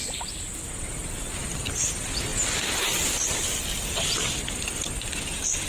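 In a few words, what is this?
bird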